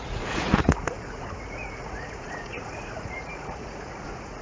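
Fast, shallow small river running over gravel, a steady rush of water. There are a few brief thumps just under a second in and faint small bird chirps in the middle.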